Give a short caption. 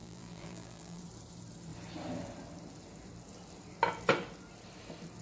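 Pot of chicken and beef broth simmering on the stove with a faint, steady bubbling hiss.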